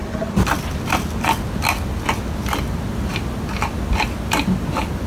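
Hand-held grinder grinding sea salt: a faint, regular run of short clicks, about two or three a second, starting just under half a second in.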